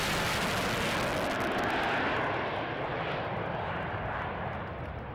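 B-52 bomber's eight jet engines roaring in a low flyover. The sound dulls from about halfway through and fades as the aircraft climbs away.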